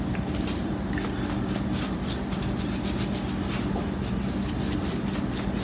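Large plastic shaker jar of dry seasoning being shaken hard and repeatedly: quick, irregular rattles of salt, pepper and herb granules, several a second, as the slow-pouring blend is shaken out over a raw chicken.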